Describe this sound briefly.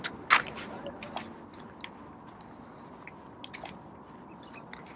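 Close crunching and clicking, like feet shifting on sand and gear being handled.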